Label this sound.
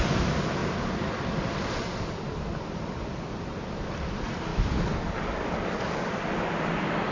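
ocean waves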